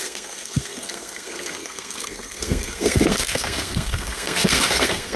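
Footsteps crunching through dry leaf litter and brushing past forest undergrowth, with scattered crackles at first and a louder, denser run of crackling and rustling starting about two and a half seconds in.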